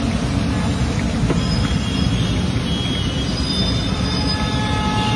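Steady low rumble of a large kadai of oil deep-frying raw banana slices as they are shaved into it on a mandoline. Thin high-pitched squealing tones at several pitches come and go from about one and a half seconds in.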